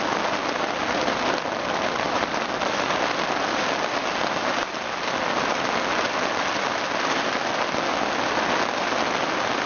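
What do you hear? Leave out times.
Steady rain falling on the fabric of a small tent, heard from inside the tent.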